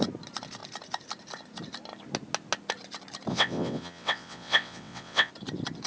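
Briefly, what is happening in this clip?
Machete blade chopping and shaving at wood: a run of quick, irregular ticks and knocks of steel on wood, with a few heavier chops among them.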